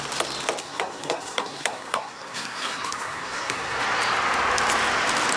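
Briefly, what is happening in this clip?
A hammer tapping a nail into a small wooden sign: a quick run of about six sharp taps.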